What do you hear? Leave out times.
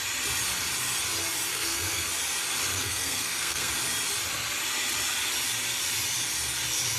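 Hitachi electric angle grinder with a flap disc, loud and steady, its motor whining at full speed while running free.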